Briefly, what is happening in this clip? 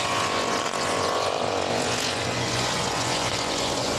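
Engines of modified mini dwarf race cars running on a dirt oval, revving up and easing off over and over as the cars circle the track.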